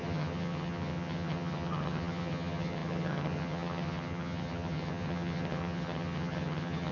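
Steady, dense din of a busy pachinko hall: many machines and their balls blending into one even noise.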